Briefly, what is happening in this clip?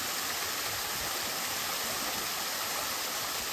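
Steady rushing of a small waterfall splashing onto rocks and a shallow stream running over pebbles.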